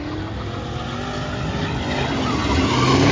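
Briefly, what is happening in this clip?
Car engine revved up and down again and again, its pitch rising and falling in repeated sweeps, with tyre squeal, as in burnouts or drifting.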